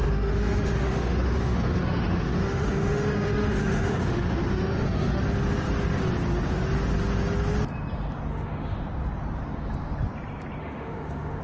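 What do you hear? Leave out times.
Road traffic noise: a steady hum of passing vehicles, with an engine note that wavers up and down in the first and last stretches.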